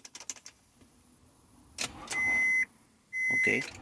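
Light clicks as the key in the 2002 Acura MDX's ignition cylinder is touched, then two steady high-pitched tones from the car of about half a second each, a second apart. This happens as the worn ignition switch loses contact at a touch: the owner calls it classic of a faulty ignition switch.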